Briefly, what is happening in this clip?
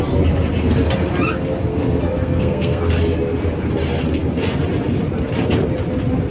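Cabin noise of a MAZ-105 articulated city bus under way: a steady low drone of engine and road noise, with scattered clicks and rattles from the body.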